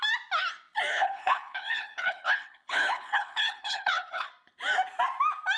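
A woman laughing hard, in long runs of rapid high-pitched bursts broken by short pauses for breath.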